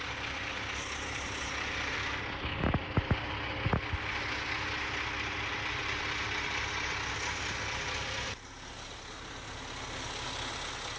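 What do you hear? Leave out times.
Renault 420 dCi tipper truck's diesel engine idling steadily, heard close to the engine bay.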